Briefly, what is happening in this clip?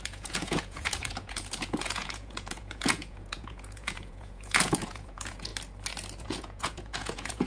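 Plastic anti-static bag crinkling and crackling as it is peeled off a motherboard, with a longer rustle as it comes free. A few sharp knocks follow as the bare board is lifted and handled.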